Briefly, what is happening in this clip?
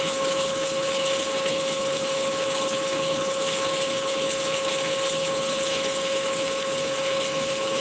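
Stick-welding arc from a 2.5 mm Esab OK 48.00 7018 electrode burning without a break on an open root pass: a loud, steady hiss, with a steady tone running underneath.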